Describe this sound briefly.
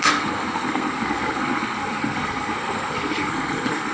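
Handling noise over a steady background hiss.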